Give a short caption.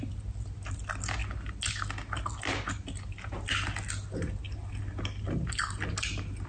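Chewing and biting of chicken wings, with scattered sharp crunches and clicks throughout.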